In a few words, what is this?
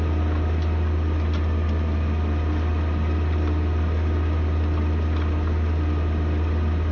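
skid steer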